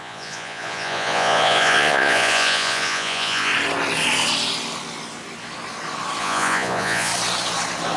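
A distant engine's drone that swells, eases off and swells again.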